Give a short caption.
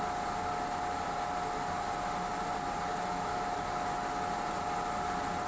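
Steady running noise inside the rear coach of a moving Mugunghwa-ho passenger train, with a steady high hum held over it.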